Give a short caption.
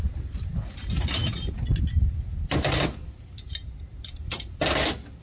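Metal hand tools clinking and jangling as hands rummage through a soft-sided tool bag, in several short bursts.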